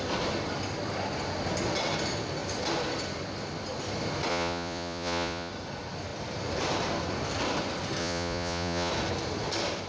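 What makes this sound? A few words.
train wheels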